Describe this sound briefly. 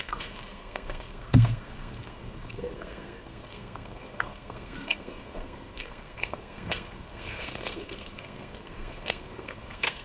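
Close-miked eating sounds: chewing with frequent short wet smacks and clicks as rice and curry are eaten by hand, fingers working through the rice between mouthfuls.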